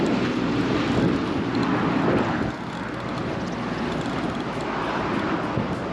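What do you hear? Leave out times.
Wind gusting across the microphone, a rushing noise that swells and fades a few times.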